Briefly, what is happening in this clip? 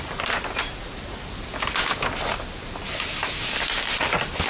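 Sketchbook paper pages being handled and turned.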